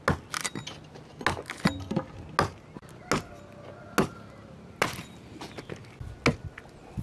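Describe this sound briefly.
A hatchet chopping dry branches on a log.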